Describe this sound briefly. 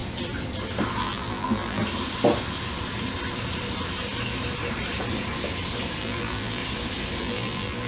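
Kitchen tap running steadily into the sink during hand dish-washing.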